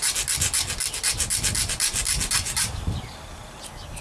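Small file rasping quickly back and forth across the cut end of a 5 mm cable housing, about eight short strokes a second, stopping about three seconds in. The end is being filed flat so it seats well inside its ferrule.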